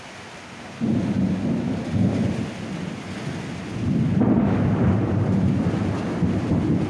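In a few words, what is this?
rain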